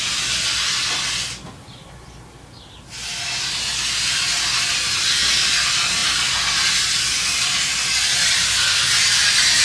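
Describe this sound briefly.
Plastic masking film rustling with a steady hiss as it is drawn around the motorhome.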